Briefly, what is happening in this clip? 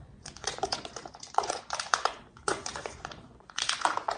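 Foil wrapper of a block of cream cheese crinkling and crackling as it is peeled open by hand, in several irregular bursts.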